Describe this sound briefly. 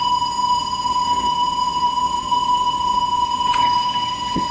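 Steady whistle-like audio test-oscillator tone, used as the test signal for setting a CB transmitter's FM deviation.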